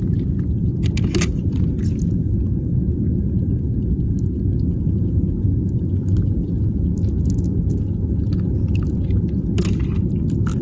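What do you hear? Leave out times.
Steady low rumble, with a few brief splashes and clicks as a hand gropes among rocks in shallow seawater.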